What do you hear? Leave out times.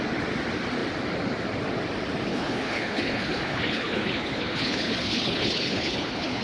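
Steady rushing noise of city road traffic on a snowy street.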